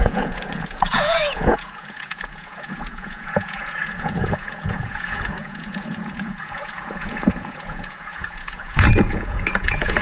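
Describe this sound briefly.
Underwater sound picked up by a camera submerged during a spearfishing dive.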